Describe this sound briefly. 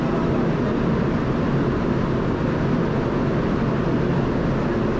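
Steady, unchanging drone of a ship's machinery, a dense hum with a few faint steady low tones in it.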